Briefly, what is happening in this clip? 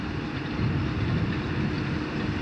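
Fendt tractor engine running steadily under load as it pulls a six-furrow reversible plough through the soil.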